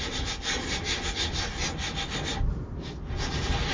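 Ratcheting wrench with a pass-through socket clicking rapidly in back-and-forth strokes as it spins a sway bar link nut off its bolt, with a short pause a little past halfway.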